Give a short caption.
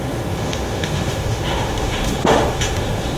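Active lava flow crackling, with many small scattered ticks over a low steady rush.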